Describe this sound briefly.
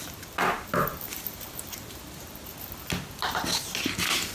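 Lenormand cards being gathered up from a wooden table.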